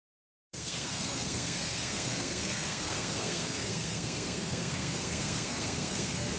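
Steady, even hiss of noise that cuts in abruptly about half a second in and holds at a loud, unchanging level.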